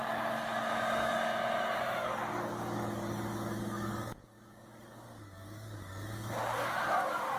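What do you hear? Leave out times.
Ford Ranger pickup's engine held at high revs in a burnout, the rear tyre spinning on the pavement.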